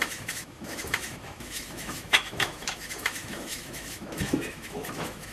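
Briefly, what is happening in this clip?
A brush scrubbing paraffin into a shotgun's action over a metal pot of paraffin, giving a string of irregular clicks and taps of bristles and metal.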